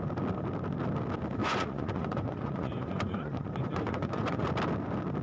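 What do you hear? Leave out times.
Wind buffeting and crackling on the microphone at the open window of a vehicle at highway speed, over steady road and engine noise.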